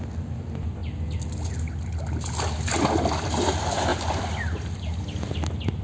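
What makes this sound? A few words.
cast net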